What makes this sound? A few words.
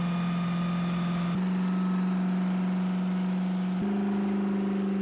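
jet ski engine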